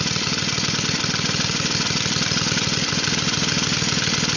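Small single-cylinder gasoline engine running steadily at a fast, even beat on fuel dosed with sugar, still running.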